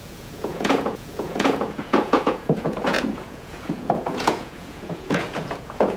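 A string of irregular light knocks and creaks on wood, a few each second.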